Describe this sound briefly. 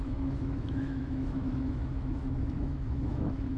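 Fat-tyre bicycle rolling steadily along a paved path: a constant tyre hum and rumble, with wind buffeting the microphone.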